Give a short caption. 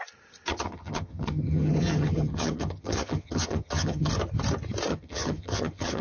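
Hand socket ratchet clicking in quick runs as its handle is swung back and forth, loosening a car door check strap's mounting bolt, with soft handling knocks in between.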